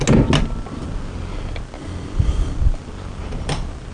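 An interior door being handled: a quick run of knocks and clicks in the first half-second, then a couple of soft low thumps and one more click near the end.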